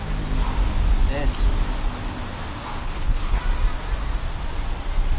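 Low, steady rumble of city street traffic, with a few brief faint voices.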